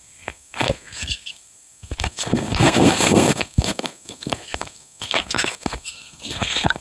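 Hungry stomach gurgling close to the microphone in irregular bursts, with a longer run of gurgles about two and a half seconds in; the stomach holds only water.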